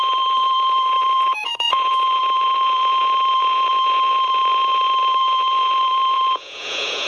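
NOAA Weather Radio warning alarm tone, the steady 1050 Hz alert for a warning-level message, sounding loudly from a weather radio receiver's speaker. It is broken about one and a half seconds in by a few quick beeps of different pitches, then runs on until it cuts off near the end and gives way to a steady radio hiss.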